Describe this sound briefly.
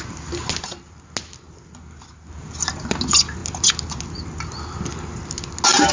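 A man eating and drinking from a metal canteen cup: sips and mouth sounds with scattered small clicks and rustles.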